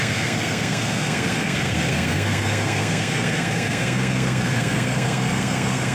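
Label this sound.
jet engine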